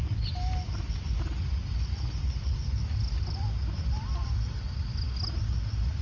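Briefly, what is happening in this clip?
Outdoor ambience: insects chirring in a steady pulsing trill over a constant low rumble.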